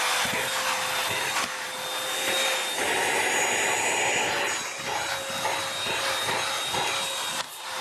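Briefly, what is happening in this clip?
Bissell 3-in-1 stick vacuum running, its nozzle being pushed over carpet and a rug: a steady motor whine over loud suction noise.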